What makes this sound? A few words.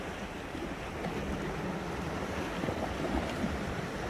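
ocean waves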